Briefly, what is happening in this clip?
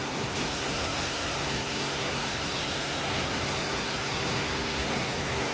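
Steady rushing of water over the stones of a shallow rocky creek.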